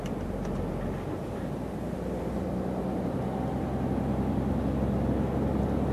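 Truck's diesel engine running at road speed with tyre and road noise, heard from inside the cab; a steady low drone that grows slightly louder after about two seconds.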